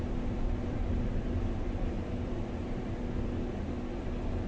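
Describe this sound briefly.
Cab noise of a MAN Lion's City gas-engined city bus under way: the steady low rumble of the biogas engine and tyres on the snowy road.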